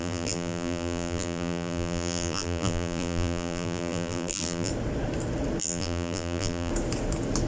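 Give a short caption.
Scattered small clicks and ticks of a precision screwdriver working the tiny screws in a Redmi Note 8's back frame.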